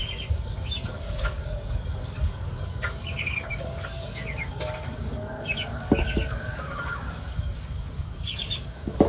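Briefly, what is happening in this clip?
Steady high-pitched insect drone.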